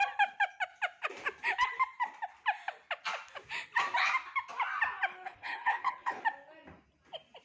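Hearty laughter in quick, high-pitched peals that dies away about six and a half seconds in.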